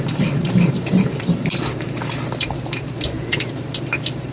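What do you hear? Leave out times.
A cat licking a Churu-style paste treat from a squeezed tube: faint, quick wet tongue clicks and smacks. A low rumble comes and goes underneath.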